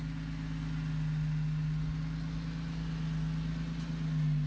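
Jeep Wrangler's engine running steadily at low revs as it crawls up a rock ledge, the revs rising slightly near the end.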